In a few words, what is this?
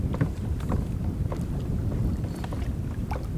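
wind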